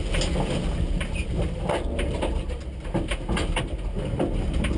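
Rally car heard from inside the cabin: a steady low engine rumble, with irregular sharp knocks and clicks from the stripped car body, the loudest about two seconds in.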